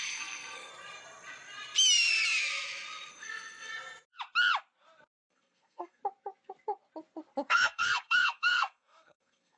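Animal calls: two long, falling screeches that trail off with an echo, then a pair of short arched cries, a quick run of short chirping notes, and four arched squeals in a row near the end.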